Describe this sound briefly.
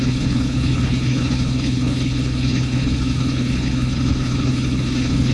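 Cessna 210's six-cylinder piston engine and propeller running steadily in flight, heard from inside the cabin as a constant, unchanging low hum.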